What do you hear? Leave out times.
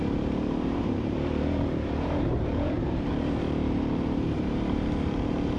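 Dual-sport motorcycle engine running continuously, its pitch rising and falling as the throttle is worked.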